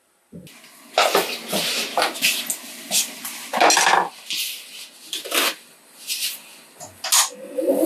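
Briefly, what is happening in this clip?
Workshop clatter of tools and wood knocked and scraped on a bench.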